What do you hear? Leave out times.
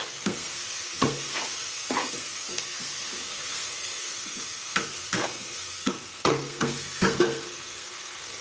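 Pork and scallions sizzling as they stir-fry in a frying pan, a steady frying hiss throughout.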